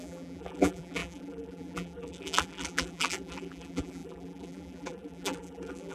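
White cardboard phone box handled and closed on a desk: irregular light taps, scrapes and clicks of the cardboard, with the sharpest knock about a second in.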